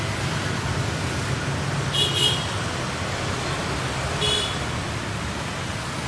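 Road traffic running steadily, with two short high-pitched horn toots about two seconds and about four and a half seconds in.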